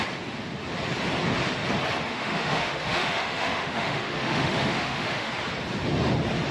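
Typhoon-force wind and heavy rain: a loud, steady rushing that swells and eases in gusts, with wind buffeting the microphone.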